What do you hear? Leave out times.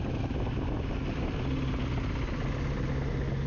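Kawasaki Z900RS inline-four engine running with wind rush. Its note holds fairly steady for a while.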